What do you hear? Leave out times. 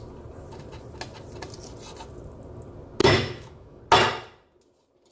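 Chef's knife slicing through crackled-skin pork belly and knocking down onto a wooden cutting board. Each cut ends in a sharp knock, about fourteen of them at uneven intervals, with short bursts of several close together.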